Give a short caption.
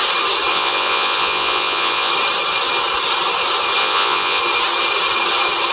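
Steady whirring, hiss-like machine noise with a faint high whine, from factory footage of a wire-guided automated guided vehicle played back on a computer.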